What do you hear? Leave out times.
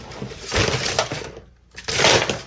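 Laminated plastic offcut strips being scooped up by hand, giving irregular plastic rustles and clatters.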